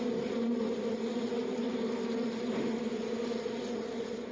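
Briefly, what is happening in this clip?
Honeybees in a hive: a dense, steady buzz of many bees, with a single bee buzzing louder and close by now and then.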